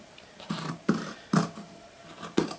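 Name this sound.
scissors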